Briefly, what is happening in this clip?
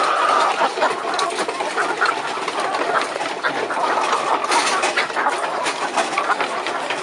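A flock of caged laying hens clucking and chattering continuously, with many short clicks and taps running through it.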